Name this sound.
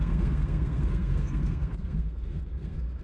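airplane engine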